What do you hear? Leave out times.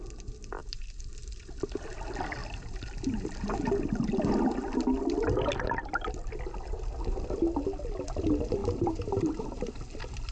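Water heard through a submerged camera: a steady, muffled low rumble.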